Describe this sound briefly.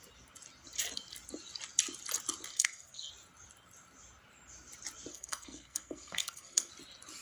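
Eating sounds: chewing, with small clinks of a fork and spoon against a plate.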